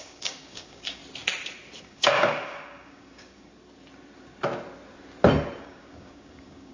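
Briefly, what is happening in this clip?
Chef's knife cutting through the rind and flesh of a pumpkin: a quick run of crisp crunching clicks.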